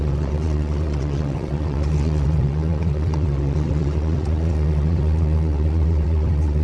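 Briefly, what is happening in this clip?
Steady low hum of supermarket dairy-cooler refrigeration, loud and even throughout.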